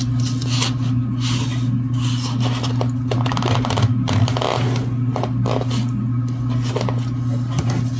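Bead and craft-supply packages being handled: light rustling and scattered clicks, busiest about two and a half to four and a half seconds in, over a steady low hum.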